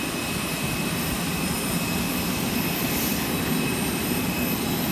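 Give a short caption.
Jet airliner turbine running on the apron: a steady roar with a thin high whine over it.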